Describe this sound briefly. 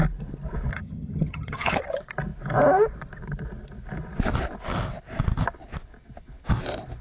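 Underwater recording from a camera mounted on a speargun.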